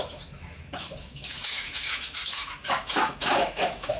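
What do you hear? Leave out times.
Old English sheepdog eating from a bowl while lying down.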